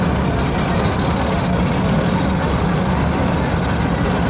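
An engine idling steadily, a low, even hum with no changes.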